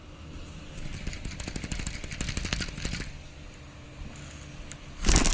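A Lew's baitcasting reel being cranked, a fast run of fine gear clicks lasting about two seconds, while a worm is worked for a bass. Near the end comes a sudden, loud burst of noise.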